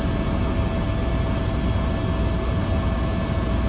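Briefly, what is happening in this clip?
Helicopter engine and rotor noise heard from inside the cabin in flight: a loud, steady drone with a deep low throb and a thin steady whine.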